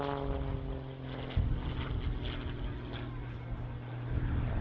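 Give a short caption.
Edge 540 aerobatic plane's propeller engine.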